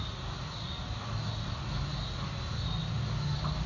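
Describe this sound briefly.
Steady low background rumble, like distant traffic, with a faint high whine that wavers up and down in pitch.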